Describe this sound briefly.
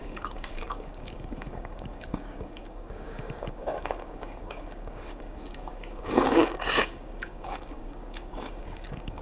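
Close-up eating sounds of a person biting and chewing abalone in a spicy sauce, with many wet mouth clicks and a few louder wet smacks.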